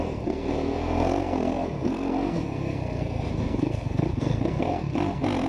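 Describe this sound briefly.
Motocross dirt bike engine revving hard and backing off over and over as the bike is ridden around a muddy track, heard from on the bike. The engine note keeps rising and falling as the rider works the throttle and the gears.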